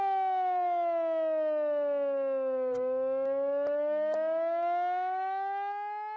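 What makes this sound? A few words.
megaphone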